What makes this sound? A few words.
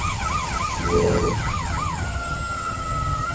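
siren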